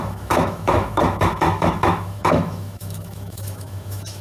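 Metal hand-mixer beaters, just pulled from the mixer, knocked against a plastic mixing bowl to shake off thick chocolate cream: about ten quick knocks over two and a half seconds, the last the loudest, then only a low steady hum.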